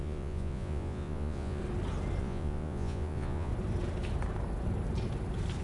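Steady low rumble with a faint steady hum and a few faint clicks, without speech.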